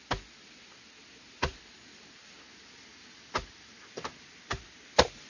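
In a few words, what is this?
chopping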